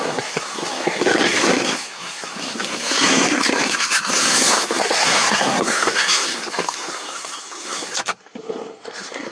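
African wild dogs making rough, noisy vocal sounds in several bursts of a second or two, with a sharp click near the end.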